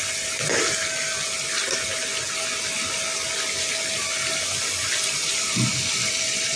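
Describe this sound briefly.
Chicken curry sizzling steadily in a frying pan.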